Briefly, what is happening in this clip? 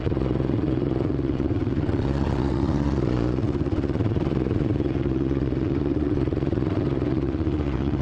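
Yamaha ATV engine running steadily under throttle, heard close up from a camera mounted on the quad.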